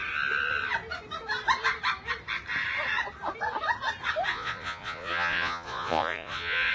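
Laughter in quick repeated giggling bursts, high-pitched.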